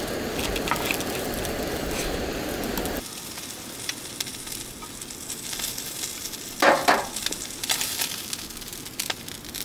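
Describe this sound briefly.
Lamb chops sizzling on the wire mesh grate of a charcoal grill, with several sharp metal clinks from tongs against the grate.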